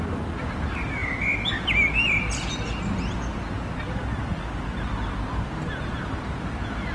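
Wild birds singing: a short burst of quick rising and falling notes about a second in, then fainter chirps, over a steady low background noise.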